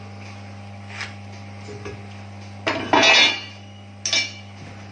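Metal speed square clattering as it is set down on a hard surface, about three seconds in, with a short ringing clink, then a second, smaller clink about a second later.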